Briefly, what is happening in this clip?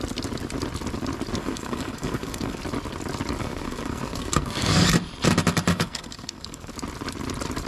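Steady rain hissing and pattering on and around an outdoor AC condensing unit.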